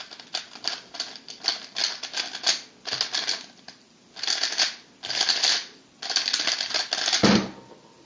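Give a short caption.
MoYu RS3 M 2020 3x3 speedcube being turned fast in a speedsolve: rapid plastic clicking and rattling of the layers in quick bursts with short pauses.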